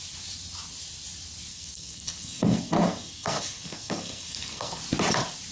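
Metal spoon stirring thick blended avocado in a bowl, clinking and knocking against the bowl's sides in a run of irregular taps that starts a little under halfway through.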